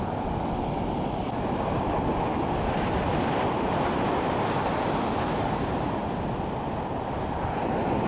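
Ocean surf breaking and washing up a sandy beach: a continuous rush of waves that swells louder twice, about halfway through and again near the end.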